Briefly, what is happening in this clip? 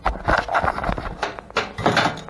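Sheet-metal bracket being worked loose and pulled out of a furnace blower cabinet by hand.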